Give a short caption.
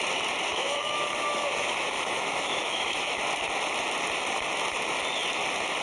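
A large concert-hall audience applauding steadily, with a few scattered cheers.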